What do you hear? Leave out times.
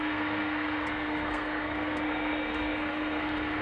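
Airbus A300-600ST Beluga's General Electric CF6 turbofan engines running steadily at low taxi power.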